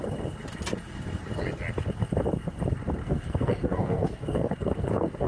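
GMC Sierra 2500 plow truck running, heard from inside the cab: an uneven low rumble with a faint steady high whine and a sharp click about a second in.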